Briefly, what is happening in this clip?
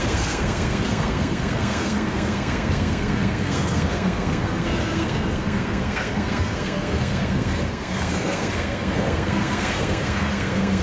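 Freight train cars rolling past at a grade crossing: a steady, loud rumble of steel wheels with rhythmic clickety-clack over the rail joints.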